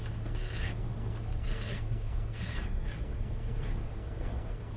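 Stitching groover cutting a groove into a leather panel: a string of short rasping scrapes as the blade is drawn along the line in one pass.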